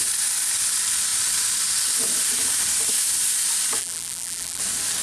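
Chicken mince, shredded cabbage and onion sizzling in hot oil in a nonstick frying pan as they are stir-fried with a spatula, a steady hiss with a few light spatula knocks against the pan.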